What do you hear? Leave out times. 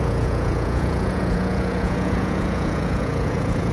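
Rover petrol lawn mower engine running steadily at speed, driving a burnishing pad fitted in place of the blade against a sealed concrete floor.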